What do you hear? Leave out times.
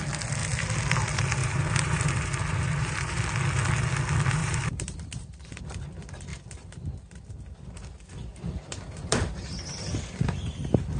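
Cardboard, dry leaves and twigs burning in a steel drum: crackling and popping.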